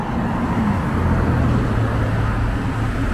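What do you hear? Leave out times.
Street traffic: cars passing on a city street, a steady road noise with engines swelling and fading as they go by.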